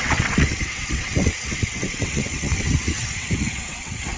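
Irregular low rumbling and bumping on a moving handheld phone microphone, wind buffeting and handling knocks, over a steady high hiss.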